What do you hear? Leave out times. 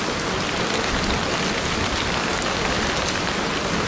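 Steady rain falling.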